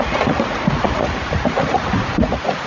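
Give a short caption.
Goat kids' hooves clattering and scuffling on wooden platform boards as they push and butt each other, a dense run of irregular knocks with a few louder ones.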